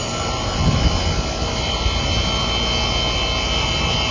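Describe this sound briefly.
LG air conditioner's outdoor unit running steadily, compressor and condenser fan, while it is being charged with refrigerant and the suction pressure is still low.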